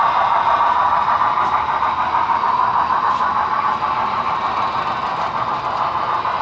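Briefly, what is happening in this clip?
Model freight train running along the layout track, a steady whirring clatter of small wheels on rail and drive motor, slowly getting quieter as the cars pass.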